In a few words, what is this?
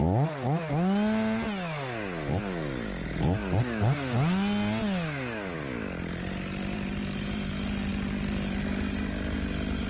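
chainsaw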